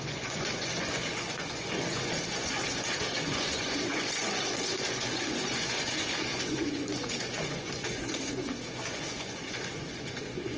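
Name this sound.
pigeon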